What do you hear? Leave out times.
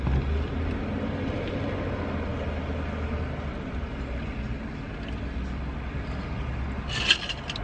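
Steady low rumble of vehicle sound, heard from inside a car.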